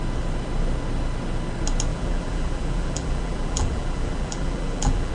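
Computer mouse clicking faintly, about six clicks at uneven intervals, some in quick pairs.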